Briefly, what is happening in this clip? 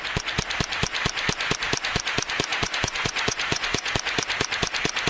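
Rock Island TM-22 semi-automatic .22 rifle firing CCI rounds in a fast, steady string.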